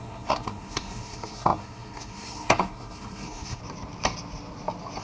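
Hands handling a small cardboard box and the e-cigarette parts in its tray: scattered light taps and clicks, the loudest about two and a half seconds in.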